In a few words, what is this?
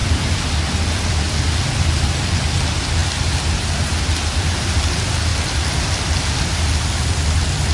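rain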